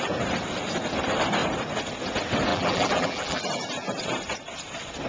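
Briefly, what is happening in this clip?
A mobile crane toppling over onto its side.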